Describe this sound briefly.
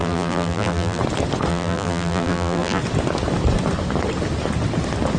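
Campfire crackling.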